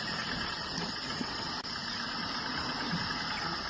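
A vehicle engine idling steadily, with a brief dropout about two seconds in.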